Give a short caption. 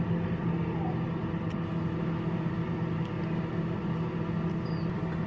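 A steady low hum of a running machine, unchanging throughout.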